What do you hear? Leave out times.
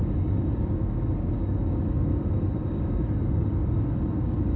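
Cabin noise of a jet airliner climbing after take-off, heard from a window seat over the wing.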